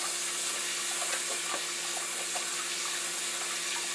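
Kitchen faucet running steadily into the sink, an even rushing hiss that cuts off abruptly at the end.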